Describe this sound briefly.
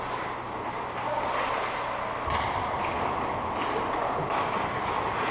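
Ice hockey game in a large echoing indoor rink: a steady hum and the hiss of skates on the ice, broken by several sharp stick and puck clacks.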